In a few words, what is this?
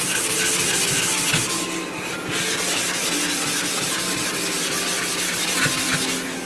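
whetstone lapping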